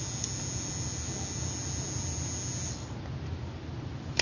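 Electric nail file drill running with a steady high-pitched whine that cuts off suddenly about three seconds in as the drill is switched off, over a low steady hum, with a short click near the end.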